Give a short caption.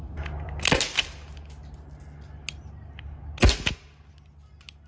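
Byrna SD CO2-powered .68 calibre launcher firing Eco Kinetic practice rounds.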